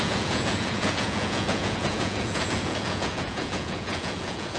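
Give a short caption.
HO-scale model freight train passing, with a steady low diesel-engine hum.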